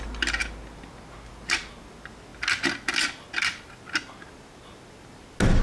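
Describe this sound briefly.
Steel tweezers clicking and tapping against small plastic LEGO bricks and the tabletop, with bricks being set down and pressed onto the model in irregular light clicks.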